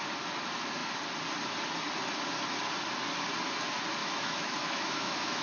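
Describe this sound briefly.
Gas stove burner running under a pot of water coming up to the boil: an even, steady rushing noise with a faint steady hum.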